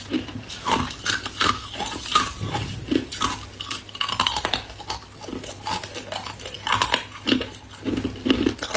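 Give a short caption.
Ice cubes being bitten and chewed: a rapid, irregular run of crunches and cracks that keeps going throughout.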